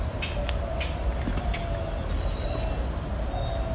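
Outdoor background noise with no clear single source: a steady low rumble, a faint steady tone and a few faint scattered clicks.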